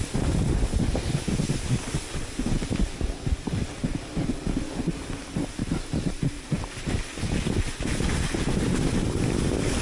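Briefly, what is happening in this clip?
Wind buffeting the microphone: a low, uneven rumble in quick gusts.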